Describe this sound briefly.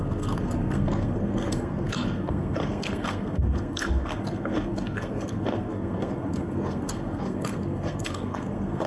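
Close-up eating sounds: wet clicks, sucking and chewing as sea snails in chili sauce are picked apart by hand and eaten. Scattered short clicks throughout, a few of them sharper and louder.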